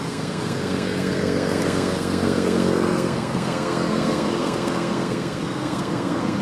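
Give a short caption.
Traffic noise.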